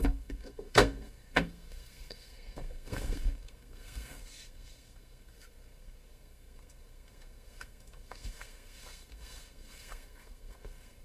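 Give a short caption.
Taped cardboard shipping case handled and opened by hand.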